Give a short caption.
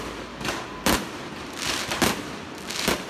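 Aerial fireworks display.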